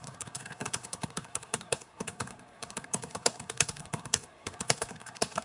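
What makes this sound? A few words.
typewriter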